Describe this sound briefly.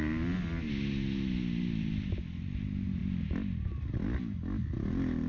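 Dirt bike engine heard up close from the bike, revving up and down over and over as it is ridden around a motocross track, its pitch climbing and falling with each throttle change and gear shift.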